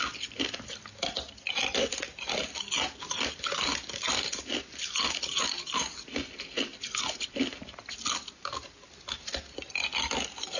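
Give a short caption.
Frozen matcha ice being bitten and chewed, the hard ice cracking and crunching between the teeth in a dense, irregular run of sharp crunches.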